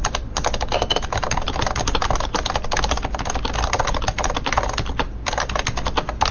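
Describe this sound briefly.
Topre Realforce 84 keyboard with 45 g Topre electro-capacitive rubber-dome switches, lubed and fitted with silencing rings, being typed on fast and without a break.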